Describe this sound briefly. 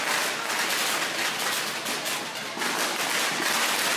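Strings of firecrackers going off in a loud, dense, continuous crackle of rapid bangs, with a few short lulls.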